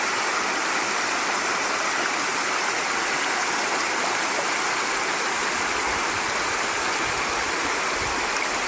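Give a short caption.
Shallow stream rushing over rocks and a low stone ledge.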